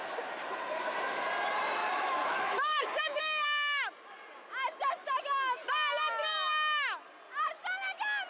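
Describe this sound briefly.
Bursts of sharp, high-pitched shouting, several yells in quick succession, over a steady crowd murmur in a large hall.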